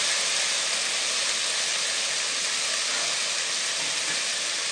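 Steamed sheem (hyacinth beans) frying in a little oil in a kadai over lowered gas: a steady sizzling hiss.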